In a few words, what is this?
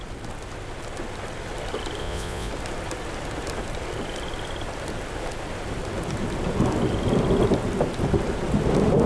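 thunderstorm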